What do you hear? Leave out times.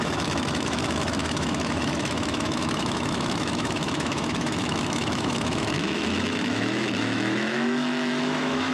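Pro Nitrous drag cars' nitrous V8 engines making a loud, rough rumble.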